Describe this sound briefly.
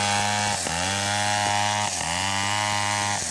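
Two-stroke Stihl chainsaw with a 36-inch bar ripping a coconut log lengthwise into 2x4 lumber. The engine runs at high revs.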